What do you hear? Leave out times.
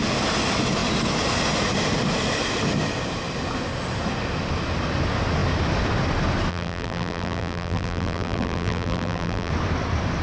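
Taiwan Railways parcel train 4003 passing close by at speed.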